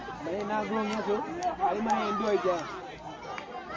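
Several voices talking and calling at once, overlapping chatter with no single clear speaker.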